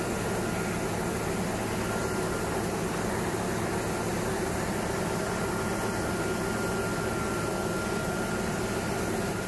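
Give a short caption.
John Deere T670i combine harvester running steadily while cutting wheat: a constant low engine hum with a high whine that comes and goes.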